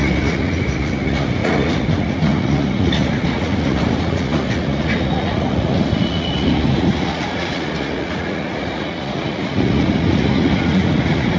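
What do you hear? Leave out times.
Electric locomotive hauling an intermodal container freight train past at close range.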